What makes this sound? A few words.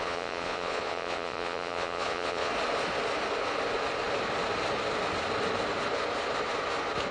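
hair dryer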